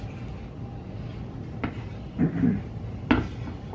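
Three light, sharp knocks of wooden carvings being handled and set down on a tabletop, the first about one and a half seconds in, with a short wordless murmur of voice between them.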